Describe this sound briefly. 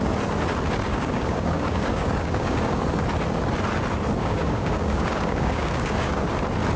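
Wind buffeting the microphone over a motorcycle or scooter engine running steadily on the move.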